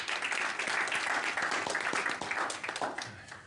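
An audience applauding, the clapping dying away near the end.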